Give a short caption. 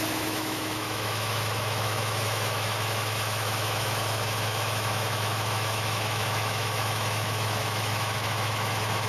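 Combine harvester running steadily under harvest load: a deep, even engine drone over a wash of threshing and chaff-spreading noise.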